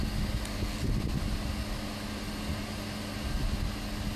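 Steady fan-like hum with a low droning tone, with a few soft handling bumps at the very start and again about a second in.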